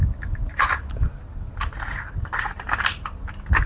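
Scattered clicks, taps and rattles of hard plastic being handled while a spring airsoft pistol and its test BBs are readied for firing. One sharper click comes about a second in, and there is a short rustle a little after midway.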